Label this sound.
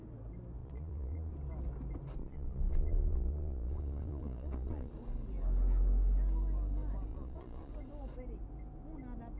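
car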